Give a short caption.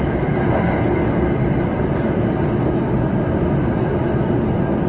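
Inside the car of the Marine Liner electric rapid train running at speed: a steady loud rumble of wheels on rail.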